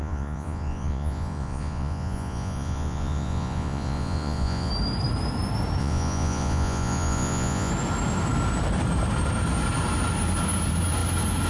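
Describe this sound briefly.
Air ambulance helicopter, an Airbus EC135 type, starting up on the ground.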